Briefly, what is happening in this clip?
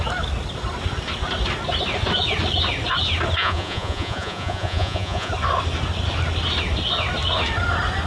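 Chickens clucking in runs of rapid short notes, with a few sharper single calls standing out.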